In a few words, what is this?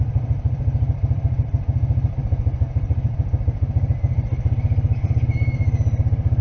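engine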